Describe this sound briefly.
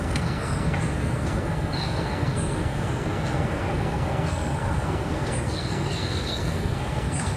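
Steady low rumble of distant traffic, with a few faint, short high bird chirps over it.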